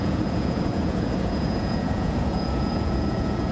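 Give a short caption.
Helicopter's engine and rotors running steadily in cruising flight, heard inside the passenger cabin: a loud, unbroken din with a thin high whine over it.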